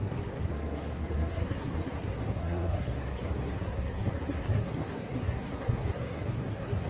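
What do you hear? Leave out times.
Water falling and splashing down an ornamental rock waterfall, a steady rush with no breaks.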